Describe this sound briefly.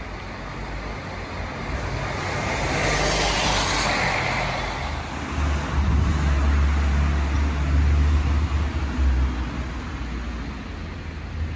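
Road traffic on a town street: cars passing one after another.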